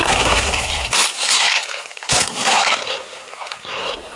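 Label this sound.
shotgun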